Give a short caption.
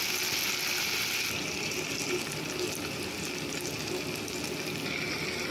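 Chicken pieces frying in hot oil in a non-stick pan, a steady sizzle, while a metal spoon stirs them.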